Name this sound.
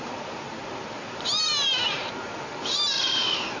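cat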